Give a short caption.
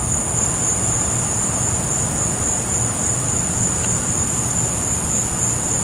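Crickets chirping in a steady high-pitched chorus, two continuous trills at slightly different pitches.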